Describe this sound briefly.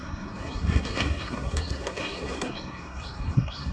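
A riding mower's battery being worked loose and lifted out of its tray: scraping and knocking.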